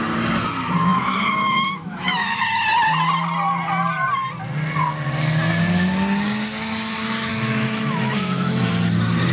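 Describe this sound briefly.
Drift cars sliding sideways through a corner: engines revving up and down over and over as the drivers work the throttle, with tyres squealing and skidding.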